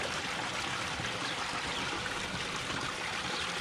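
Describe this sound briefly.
Pump-fed water running steadily down a clear riffle sluice and splashing into a plastic tub.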